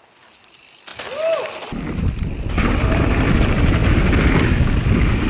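Mountain bike rolling fast down a dirt trail covered in dry leaves: tyres crunching through the leaves and the bike rattling over the bumps, with wind buffeting the action camera's microphone. The riding noise comes in suddenly about one and a half seconds in after a quieter start.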